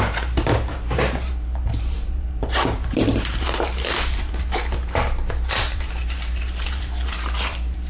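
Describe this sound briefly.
Hands unwrapping and opening a sealed box of football trading cards: plastic wrapping crinkling and tearing, with short taps of the cardboard box.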